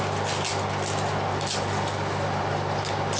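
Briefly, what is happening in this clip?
Scissors cutting paper: a dozen or so short, crisp snips at an uneven pace, over a low steady hum.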